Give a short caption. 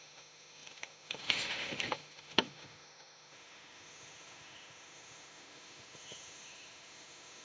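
Crackling and rustling of footsteps through dry leaves and brush, with twigs snapping, in two spells.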